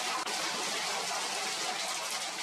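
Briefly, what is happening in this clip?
Heavy rain falling steadily, a dense patter of drops.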